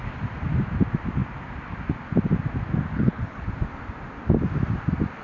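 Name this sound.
wind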